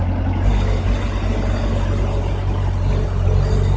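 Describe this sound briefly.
Wolf WL780 wheel loader's four-cylinder XiChai diesel running as the loader manoeuvres.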